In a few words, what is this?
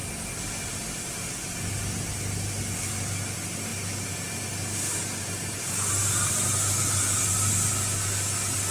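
machine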